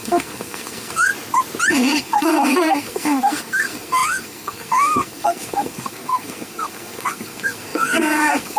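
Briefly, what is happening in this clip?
Fifteen-day-old collie puppies squeaking and whimpering in many short, high cries.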